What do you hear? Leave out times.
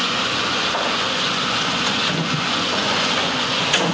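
Hyundai crawler excavator's diesel engine running steadily under working load.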